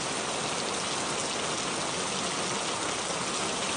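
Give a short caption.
Steady recorded rain, an even hiss of many fine drops that never changes. It is the masking bed of a subliminal track, with layered affirmations hidden under it.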